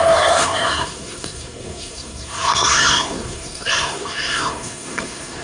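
Chickens calling: a drawn-out call near the start, a louder one about two and a half seconds in, then two short clucks soon after.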